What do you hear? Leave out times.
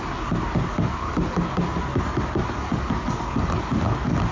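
Fingertips tapping quickly on a pool brick, in uneven runs of many light taps with short pauses between them.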